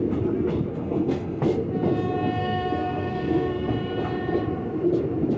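Moving train running with a steady rumble and wheel clicks over the rail joints, and a train horn sounding one steady note from about one and a half seconds in, lasting about two and a half seconds.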